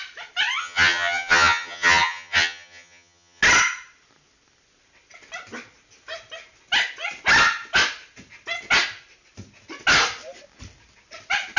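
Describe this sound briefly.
Silky terrier barking in sharp, high barks, singly and in quick runs, while jumping up demanding something he wants.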